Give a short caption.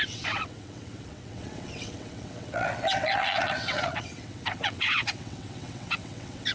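Long-tailed shrike calling.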